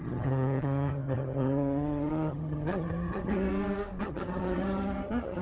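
Yamaha XJ6's inline-four engine pulling the bike along, its note climbing over the first second and then holding, with several brief dips in pitch.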